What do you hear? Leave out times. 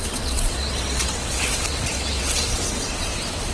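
Small birds singing in woodland, several runs of quick, high repeated notes and chirps. Dry leaves and twigs rustle and crackle now and then as wild violets are picked by hand from the leaf litter.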